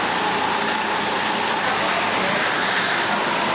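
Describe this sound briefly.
Several go-kart engines running at once as karts drive through a corner inside a kart hall: a steady, continuous engine drone with a pitch that drifts slowly up and down as the karts speed up and slow.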